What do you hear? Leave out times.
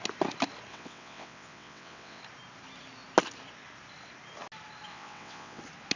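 Softballs smacking into a catcher's mitt.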